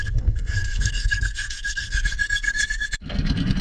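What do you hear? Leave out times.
Small engine running with a rough, rasping rattle and a steady high whine.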